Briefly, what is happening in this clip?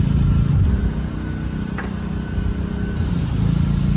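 Daytona floor jack being pumped to lift a truck.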